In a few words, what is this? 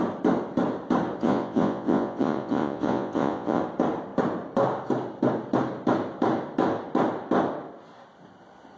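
mallet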